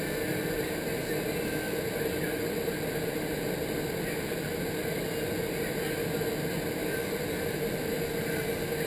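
Indoor skydiving vertical wind tunnel's airflow rushing steadily through the flight chamber, with a constant hum in it.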